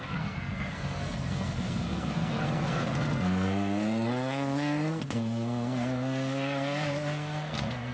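Ford Fiesta rally car accelerating hard along the stage, its engine note climbing steeply through the gears. Twice, about halfway through and again near the end, a sharp crack comes with a drop in pitch as it shifts up.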